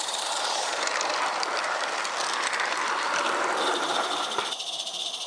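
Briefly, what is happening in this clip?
A 16mm-scale live-steam garden locomotive and its train running past close by: a rushing hiss of steam and wheel noise that grows louder as it nears and passes, with faint clicking from the wheels on the track.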